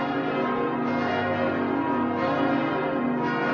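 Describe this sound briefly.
Church bells ringing in a continuous peal: a large swinging bell struck over and over, its ringing overlapping without a break.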